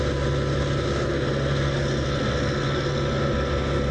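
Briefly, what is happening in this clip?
A steady mechanical drone, like an engine running, with a constant low hum and higher whining tones.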